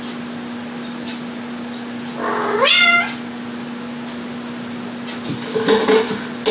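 A young tabby cat gives a single meow that rises in pitch, about three seconds in. A few soft knocks follow a few seconds later.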